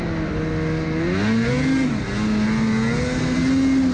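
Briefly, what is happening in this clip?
2020 Lynx Boondocker snowmobile's two-stroke engine running hard while climbing through deep powder, its pitch repeatedly dropping and climbing back as the throttle is worked.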